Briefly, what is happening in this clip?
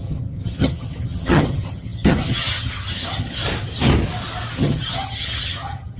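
Unhusked rice grain rustling as it is spread out by hand over a drying tarp, with a few sharp knocks along the way.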